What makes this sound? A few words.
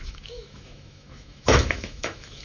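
knocks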